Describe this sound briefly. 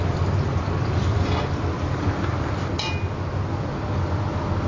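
Sliced onions sizzling in oil in a large steel wok over a gas burner, a steady dense hiss over a low kitchen hum, with a few sharp metal clinks.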